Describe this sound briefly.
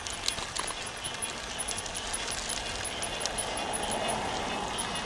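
Bicycle rolling along an asphalt road.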